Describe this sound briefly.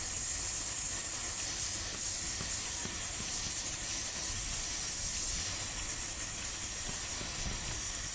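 Oxy-fuel gas torch hissing steadily as its flame works the steel of a tram rail joint, throwing sparks.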